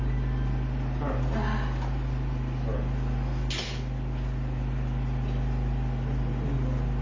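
A steady low machine hum with a few fixed tones, unchanging throughout. Faint clinks and murmurs sit under it, and a short sharp hiss comes just before the middle.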